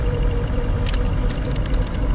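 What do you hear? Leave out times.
Car driving, heard from inside the cabin: a steady low rumble of road and engine noise with a faint steady hum above it and a few light clicks.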